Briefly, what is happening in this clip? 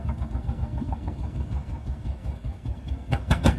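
Fishing boat's engine running with a rapid, even beat.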